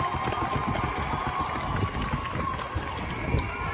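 Crowd of marchers moving along a street: a dense patter of footsteps under a general hubbub of indistinct voices.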